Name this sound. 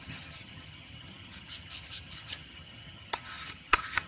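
squeegee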